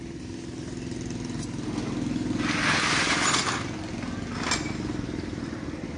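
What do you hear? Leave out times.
Inline-six diesel engine running on a stand, a steady low rumble.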